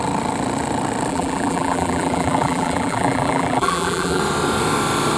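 Saito model steam engine of a radio-controlled steam launch running steadily under way, a continuous mechanical hum with faint steady tones. The tone shifts abruptly about three and a half seconds in.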